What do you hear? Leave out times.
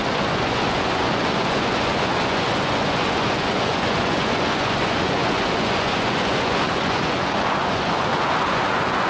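Clubmans race car's engine accelerating.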